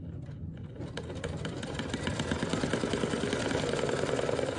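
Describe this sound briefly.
Brother Luminaire embroidery machine stitching out an embroidery design.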